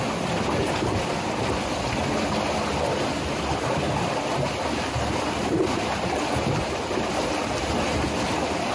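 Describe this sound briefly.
Steady rushing of water flowing in an open snow-flushing channel, mixed with the scrape of a snow dump being pushed through snow.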